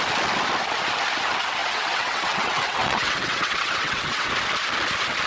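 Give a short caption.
Steady, loud rush of wind and tyre noise from a car moving at highway speed, picked up by a phone held out of the open window.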